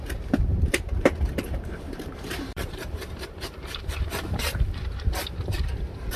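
Scraping and scattered light knocks of a metal cooking pot being handled as steaming cooked rice is tipped out of it into a plastic colander, over a low rumble.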